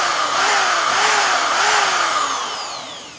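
Corded electric drill spinning free with nothing in the chuck, its motor pitch rising and falling several times as the speed changes, then winding down near the end.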